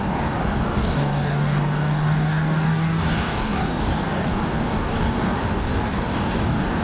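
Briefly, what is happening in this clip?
Audi S3's turbocharged 2.0-litre four-cylinder running at a steady cruise under heavy wind and tyre noise, its engine drone stepping up and down in pitch a few times.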